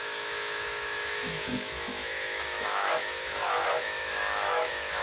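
Electric dog grooming clippers running with a steady motor hum as they shave a Cocker Spaniel's underbelly.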